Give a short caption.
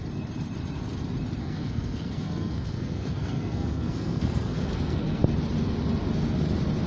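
Asphalt mixing plant running in production: a steady low machinery rumble from the drum burner and its blower fan.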